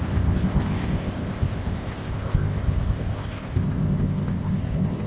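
Jet ski engine running as it speeds across choppy sea, with wind buffeting the microphone; a steady engine hum comes in about two-thirds of the way through.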